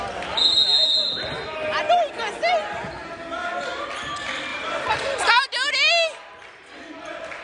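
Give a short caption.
Basketball game in a large gym: voices of players and spectators, a basketball bouncing on the hardwood and sneakers squeaking.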